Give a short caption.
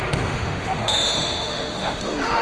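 Basketball game on a hardwood gym floor: a basketball bouncing in repeated sharp knocks.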